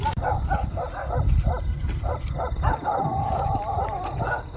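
A dog barking repeatedly, several barks a second, with one longer wavering call about three seconds in.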